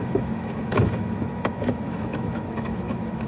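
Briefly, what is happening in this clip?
Plastic interior trim panel over a 1991 Nissan 240SX's seatbelt retractor being pulled and worked loose by hand, giving scattered sharp clicks and knocks as its clips are fidgeted.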